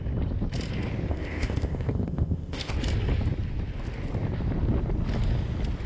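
Wind rumbling on the camera's microphone as a mountain bike rides fast down a dirt trail, with tyres crunching over the dirt and the bike clattering over rough patches several times.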